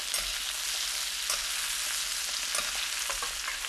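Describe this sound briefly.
Sea bass fillets sizzling in hot oil and butter in a metal frying pan.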